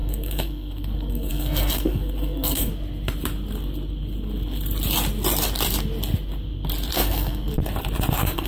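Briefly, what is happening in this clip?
Gift wrapping paper being picked at and torn off a small flat present, in short, irregular rips and crinkles with sharp crackles between quieter moments.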